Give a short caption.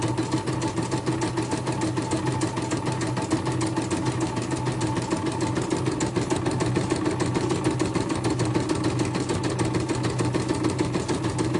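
CNY portable computerized embroidery machine stitching a design: a rapid, even clatter of needle strokes over a steady motor hum. It is running a test stitch-out after servicing, with the thread pulling normally and not jerking.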